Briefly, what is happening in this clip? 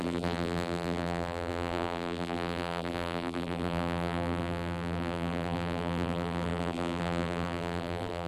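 Sea surf surging and washing over a rocky shore in a steady, continuous wash, with wind rumbling on the microphone.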